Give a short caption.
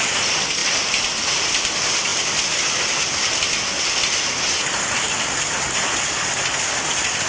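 Jacquard power looms running in a weaving shed: a loud, steady, dense mechanical clatter of many rapid clicks blended together.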